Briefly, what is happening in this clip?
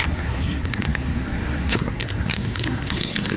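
Charcoal lumps clinking and scraping in a stainless steel folding fire pit as they are handled and lit: a run of sharp clicks and small knocks.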